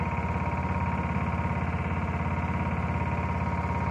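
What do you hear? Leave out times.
Small wooden boat's engine running steadily at speed, with a fast, even firing rhythm and a high steady whine over a low hum.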